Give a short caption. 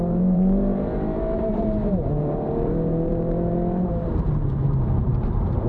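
Honda Civic's 1.5-litre turbocharged four-cylinder accelerating hard, with induction noise from the high-volume intake.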